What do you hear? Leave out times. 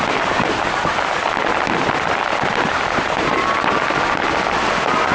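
Fireworks display: a dense, continuous crackling from bursting shells.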